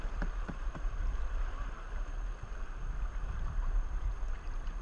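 River water rushing past a whitewater kayak, with the paddle blade splashing into the water a few times.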